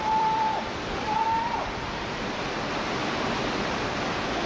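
Tsunami floodwater rushing and churning through a street: a loud, steady rush of water. Over the first two seconds a high held tone sounds twice above it, each time falling away at the end.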